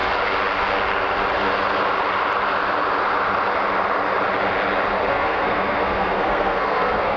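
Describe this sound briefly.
Lockheed C-130 Hercules's four turboprop engines running on the ground, a loud steady propeller drone: a hum of several fixed tones under a broad rush, holding level without change.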